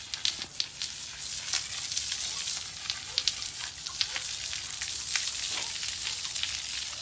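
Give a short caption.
Water from a garden hose spraying over a water buffalo's back and head: a steady hiss of spray, with scattered patters and drips of water hitting the animal and the wet concrete.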